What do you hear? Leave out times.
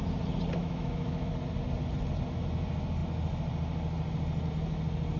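Semi-truck engine and road noise heard from inside the cab while driving at highway speed: a steady low drone.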